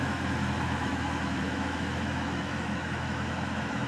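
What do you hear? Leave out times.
Sonalika DI-50 RX tractor's diesel engine running steadily under load as it drags a rotary tiller through deep paddy mud.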